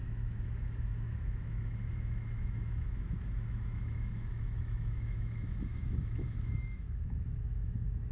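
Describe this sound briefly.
Steady low rumble of a boat's engine running.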